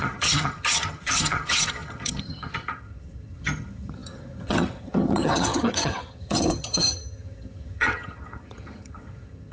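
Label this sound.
ratchet wrench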